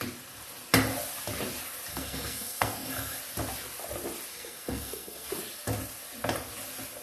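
Mutton and onions frying in a nonstick wok, sizzling steadily, while a spatula stirs and scrapes through the pieces. There is a sharp knock about a second in, then stirring strokes every half-second to second.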